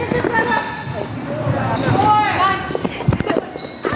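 Volleyball rally: the ball smacked by players' hands and forearms and hitting the floor in short sharp knocks, with players' voices calling out between hits.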